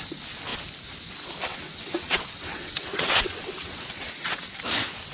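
A steady, high-pitched drone from a chorus of forest insects, with scattered short crunches and taps of footsteps on the trail.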